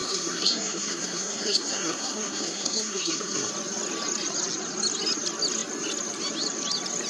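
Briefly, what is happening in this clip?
Steady, high-pitched drone of insects with many short, scattered bird chirps over a low background hum.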